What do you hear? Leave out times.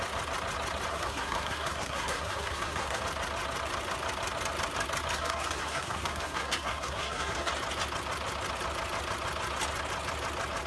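John Deere two-cylinder diesel tractor engine running steadily at low speed, its exhaust beats even and rapid.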